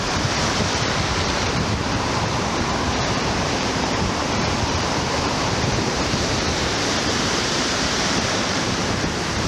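Rough sea surf breaking steadily on the shore, with strong wind buffeting the microphone.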